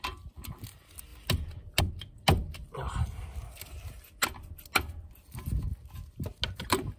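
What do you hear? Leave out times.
Hand ratchet with an H7 hex bit on a brake caliper guide pin bolt, clicking in irregular runs as the handle is swung back and forth to crack the bolt loose.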